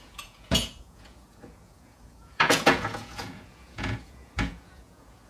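Kitchen utensils knocking and clinking against a glass mixing bowl and plastic tray as a wire whisk is set aside: a few sharp knocks, a rattling cluster about three seconds in, then two more knocks. The sound cuts off abruptly near the end.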